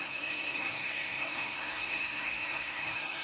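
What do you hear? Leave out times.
Dremel-type rotary tool spinning a milling bit through a flex-shaft extension mounted on a 3D printer's head, a steady whine with a low hum, as the cutter is lowered very slowly into corrugated plastic sheet.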